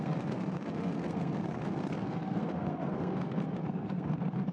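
Fireworks crackling densely over a steady low rumble, with a faint falling whistle about halfway through.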